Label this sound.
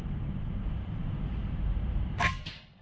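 air rifle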